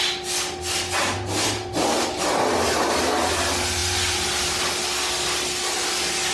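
Two-post car lift's hydraulic power unit running with a hum while the car on it is moved, with regular clicks in the first two seconds and a louder rushing noise about two seconds in.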